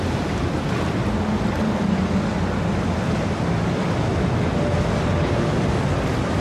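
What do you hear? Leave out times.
Steady wash of water and wind noise on the microphone, with the low hum of a boat motor running underneath.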